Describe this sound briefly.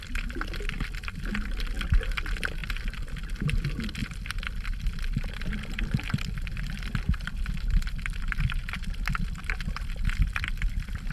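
Muffled underwater water noise picked up by a GoPro camera in its waterproof housing: a steady wash with gurgling and many small clicks.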